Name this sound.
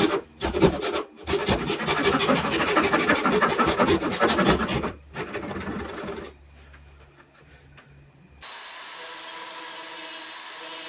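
handsaw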